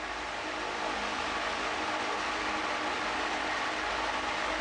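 Steady machine hum with a hiss, like a running fan motor, growing a little louder in the first second.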